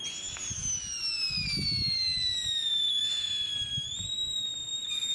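Several whistling fireworks going at once: long, shrill whistles that slowly fall in pitch, a new one starting high about a third of a second in and sliding down over the next few seconds. A short burst of low rumbling noise comes about two seconds in.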